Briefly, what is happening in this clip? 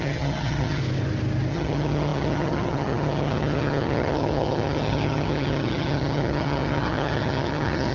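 A long freight train rolling past, its wagons rumbling and clattering steadily on the rails.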